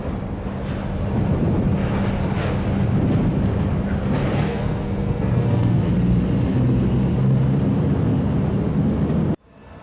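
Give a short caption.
Scania V8 truck engine running loud under way, with a deep steady hum.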